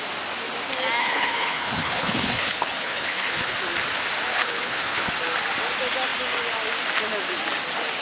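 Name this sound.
sheep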